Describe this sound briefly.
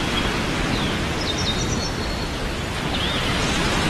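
Pine forest ambience.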